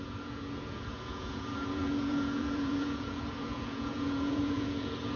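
Airbus A321neo turbofan engines running at taxi power as the jet turns on the runway: a steady hum with a low held tone and a fainter high whine, swelling a little midway.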